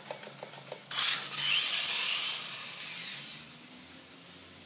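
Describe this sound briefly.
Traxxas 1/16 Slash VXL brushless motor whining in several surges as the RC truck accelerates and drifts on wet pavement, its tyres hissing through the water.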